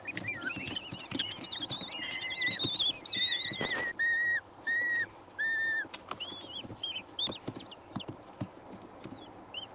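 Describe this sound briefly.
Common kestrel chicks begging as they are fed in a nest box.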